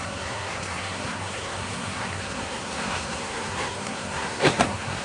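Three-flavour chilli sauce sizzling and bubbling in a hot wok, a steady crackling hiss over a low steady hum. A short sharp clatter near the end, such as the spatula against the wok.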